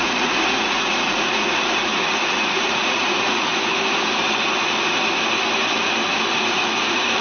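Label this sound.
blender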